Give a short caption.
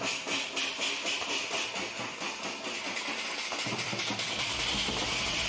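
Pad band drumming.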